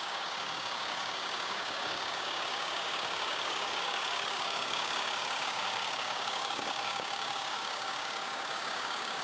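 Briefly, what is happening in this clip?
Utility bucket truck's engine idling steadily.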